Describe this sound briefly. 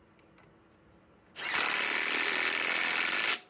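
Cordless impact driver blipped briefly.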